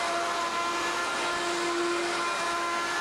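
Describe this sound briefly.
Vacuum cleaner running: a steady motor whine over a rush of air, its pitch wavering briefly a few times.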